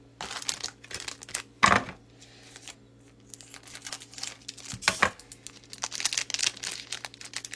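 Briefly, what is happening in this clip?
Foil Pokémon booster pack wrapper crinkling as it is handled and torn open, with a few sharp snaps and taps between.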